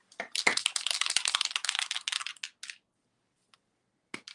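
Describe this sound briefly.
Makeup products and small containers being handled on a table.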